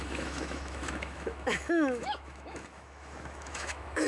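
Wind rumbling on the microphone, with faint light clatter of plastic ball-pit balls as puppies dig through them, and a short voiced exclamation or laugh about two seconds in.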